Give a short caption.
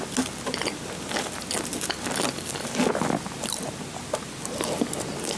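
Close-miked mouth sounds of someone eating strawberry shortcake (soft sponge cake and whipped cream).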